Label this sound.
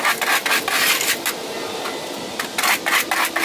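shovel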